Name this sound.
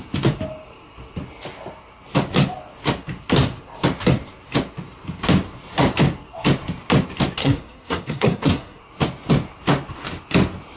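cot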